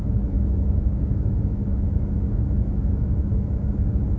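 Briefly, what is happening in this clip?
Container ship's engines and machinery running under way: a steady low rumble with a constant hum.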